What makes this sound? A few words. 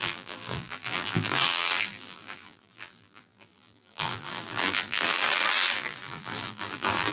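pry tool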